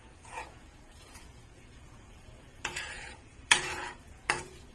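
Spatula stirring sugar in hot cooking oil in a wok, the sugar melting to caramelize, over a faint sizzle. About three seconds in the spatula scrapes and knocks against the pan three times, under a second apart, the middle one loudest.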